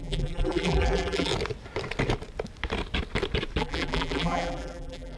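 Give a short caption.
Handling noises: a scattered run of small clicks, taps and rustles as a plastic jar and its screw lid are handled and set down on a wooden table, with shuffling steps on a concrete floor.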